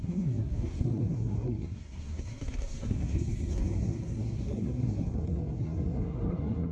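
Wind buffeting the microphone of a bike-mounted action camera on a fast mountain-bike descent, a steady low rumble mixed with tyres rolling over dirt and gravel. The hiss swells in the middle.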